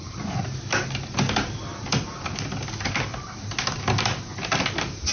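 Fine metal wire mesh being pressed and folded by hand around a whole fish on a wooden board: light, irregular clicks and crinkling ticks of the wire, a dozen or so, unevenly spaced.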